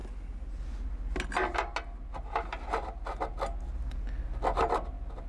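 Scraping and clicking of hard parts being handled, in three short bursts, as the recoil starter on a walk-behind tractor's Weima engine is touched and turned.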